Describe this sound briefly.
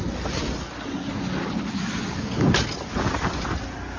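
Boat under way at trolling speed: water rushing and splashing along the hull from the bow wave, with wind buffeting the microphone.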